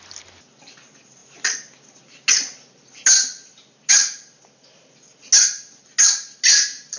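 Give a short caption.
French bulldog puppy yapping.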